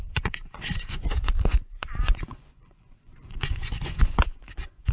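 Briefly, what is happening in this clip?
Handling noise from a camera being carried about: rustling and scraping with several sharp knocks, and a plastic water bottle handled close to the microphone.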